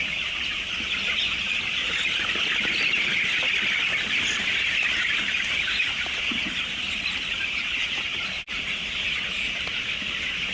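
A large flock of young chickens peeping: a dense, continuous chorus of high chirps from thousands of chicks. It briefly cuts out about two-thirds of the way through.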